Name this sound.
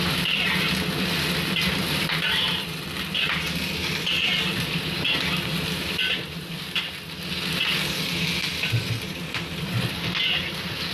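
stir-frying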